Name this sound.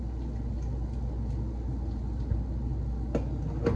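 kitchenware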